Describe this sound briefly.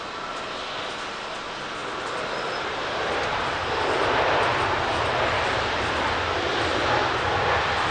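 The jet engines of a Boeing 777-300 airliner roaring during its landing roll on the runway.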